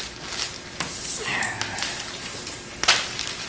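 Plastic vacuum-bag film crinkling and rustling as it is handled and smoothed over a foam wing, with one sharp click a little past two and a half seconds in.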